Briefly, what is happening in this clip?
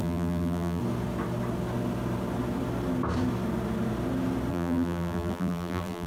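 Steady low mechanical rumble with a wavering hum, from building work going on upstairs.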